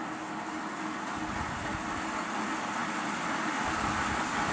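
Model locomotive's electric motor and gear drive running on a rolling road, its whir growing steadily louder as the decoder accelerates it toward a high top speed.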